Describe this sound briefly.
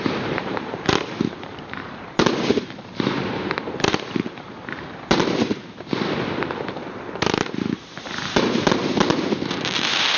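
24-shot consumer firework battery (about 30 mm calibre) firing.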